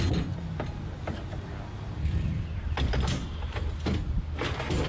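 Steel stand frames knocking and rattling against each other and the pickup bed as they are loaded, with a sharp clank at the start, another around three seconds, and two more near the end.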